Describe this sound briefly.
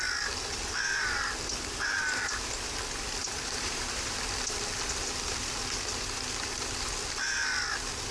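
A bird calling outdoors.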